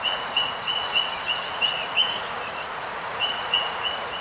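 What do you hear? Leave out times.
Insect-like chirping, such as crickets make: a steady, rapidly pulsing high trill.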